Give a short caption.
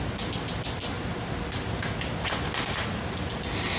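Irregular sharp clicks and taps of a toucan's bill knocking against the prey it is tossing around.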